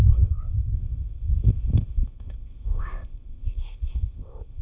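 Tabby cat meowing in short, hoarse calls that sound like a duck's quack: a faint one at the start, a clearer one about two and a half seconds in, and a couple of short ones near the end. Two sharp clicks come about one and a half seconds in.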